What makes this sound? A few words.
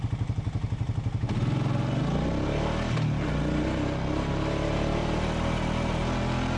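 ATV engine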